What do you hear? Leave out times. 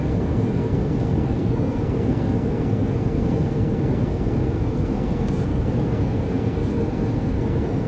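Steady airliner cabin noise inside an Airbus A340-600 during its descent: the even drone of its Rolls-Royce Trent 500 engines and the rush of air past the fuselage, with a faint steady hum.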